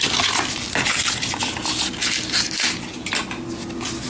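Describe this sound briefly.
Cardboard carton rustling and scraping as a food tube is slid out of it.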